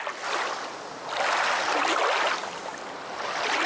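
Rushing water, like waves washing in, swelling and fading in surges, loudest about two seconds in and again near the end.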